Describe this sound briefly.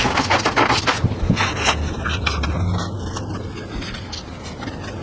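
Handling noise of low-voltage wire being fed through a cabinet and tools moved on a countertop.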